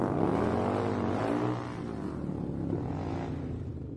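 An engine running, its pitch rising and falling as it revs, then fading away near the end.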